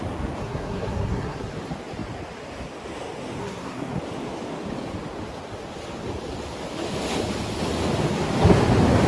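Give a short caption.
Sea waves washing and breaking against concrete breakwater blocks, with wind on the microphone. The surf swells and falls back in three surges.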